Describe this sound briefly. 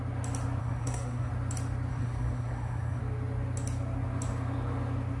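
Computer mouse clicking irregularly, often in quick pairs, about two dozen clicks in all, over a steady low hum.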